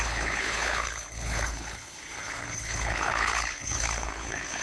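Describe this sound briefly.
SAB Raw Piuma 700-size electric RC helicopter, driven by a Scorpion 4035-560KV motor on 12S, flying aerobatics. Its rotor blades swish and whoosh, and the sound surges and fades over and over as it swoops and turns.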